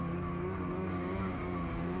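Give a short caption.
Polaris Switchback Assault 850 snowmobile's two-stroke engine running under way, mostly at a steady pitch.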